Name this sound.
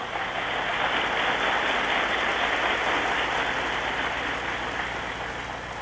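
audience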